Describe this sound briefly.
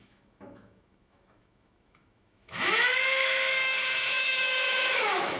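Hammer drill with a 1/4-inch carbide masonry bit, in hammer mode on its higher speed, drilling into a concrete floor.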